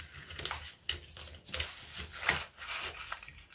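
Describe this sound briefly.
Folded colour paper crinkling and rustling under the fingers as the origami model is pinched and pressed into shape, in short, irregular crackles.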